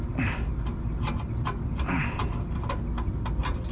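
Light clicks from a hand screwdriver working a screw, a few times a second, with a couple of short falling squeaks, over a steady low mechanical hum.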